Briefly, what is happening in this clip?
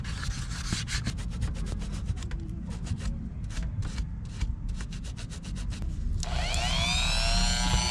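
Quick back-and-forth rubbing strokes of an acetone-soaked cotton ball scrubbing old glue off a shoe sole.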